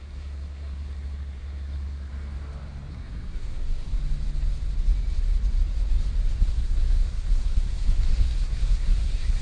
保安街二段267巷2弄, Shulin District, New Taipei City - Birds with high-speed rail
Birds with high-speed rail, The high-speed train traveling out from the tunnel after., Binaural recordings